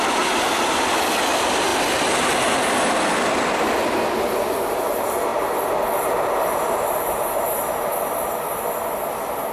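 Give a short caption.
A long freight train of open goods wagons rolling past, with a steady noise of wheels on the rails.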